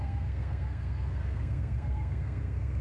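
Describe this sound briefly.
A steady low rumble, with people talking faintly in the background.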